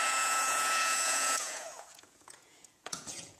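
Stampin' Up! embossing heat tool blowing with a steady hiss and a high whine as it finishes heat-setting embossing powder. It is switched off with a click a little under halfway through and the fan runs down. A couple of light clicks follow near the end.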